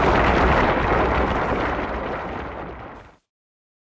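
Studio audience applauding, the clapping fading steadily and cutting off about three seconds in.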